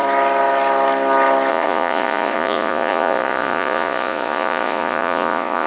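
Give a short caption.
A passing engine's steady drone, its pitch sliding slowly down.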